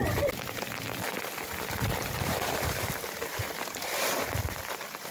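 Plastic sheeting crinkling and rustling as it is pulled and spread over blankets, a scatter of quick crackly ticks.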